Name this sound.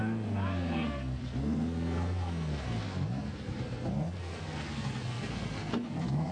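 car engine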